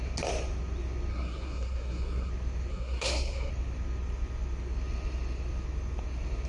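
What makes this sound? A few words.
heel clicks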